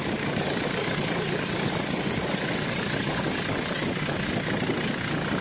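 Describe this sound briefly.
Boat engine running steadily as the boat travels along the river, a constant loud drone mixed with rushing noise.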